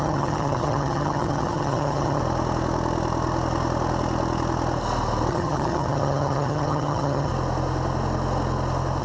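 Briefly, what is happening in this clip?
1968 Caterpillar D7E bulldozer's diesel engine running steadily as the dozer works fill, heard close up from on the machine.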